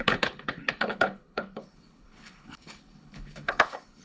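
Plastic oil funnel lifted out of the engine's oil filler neck and the filler cap handled back into place: a quick run of light clicks and knocks in the first second or so, then a few more knocks later.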